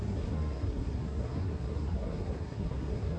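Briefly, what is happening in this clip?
Escalator running steadily downward, an even low rumble of its moving steps and drive.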